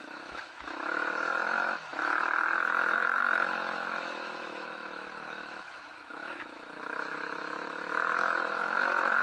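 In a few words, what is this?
motorcycle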